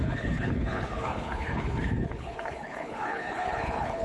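Distant shouts and calls from players and coaches on the field, with low rumbling thuds through the first two seconds or so.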